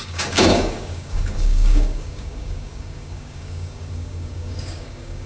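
Old DEVE hydraulic freight elevator's doors working: clicks and a sharp bang about half a second in, then a heavy low thump, over a steady low hum.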